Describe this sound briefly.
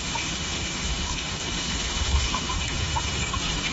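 Water trickling steadily over the stones of a small bird-pond waterfall, faint and even, with a few brief ticks here and there.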